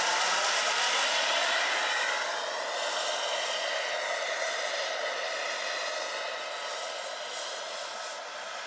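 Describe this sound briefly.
Giant scale Gazelle model helicopter in flight: its Jakadofsky Pro 6000 model gas turbine gives a steady high whine over the rush of the rotors.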